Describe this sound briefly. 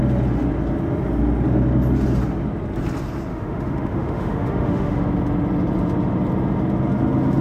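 Mercedes-Benz Citaro facelift city bus standing with its engine idling, a steady low hum.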